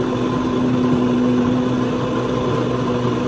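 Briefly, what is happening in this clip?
Hamilton Beach glass-jar blender running at speed, its motor whirring steadily as it purees a fruit-and-greens smoothie.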